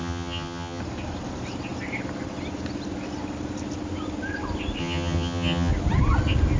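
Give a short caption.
Forest birds calling with short chirps and whistles over a low, steady vehicle engine hum.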